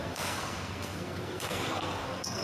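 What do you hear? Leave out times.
Badminton rackets striking a shuttlecock in a rally.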